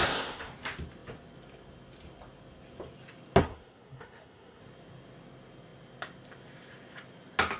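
Kitchen handling sounds: a short scraping rustle at the start, then a few sharp clicks and knocks, the loudest about three and a half seconds in, as a spoon works a jar of refined coconut oil into a saucepan at the stove.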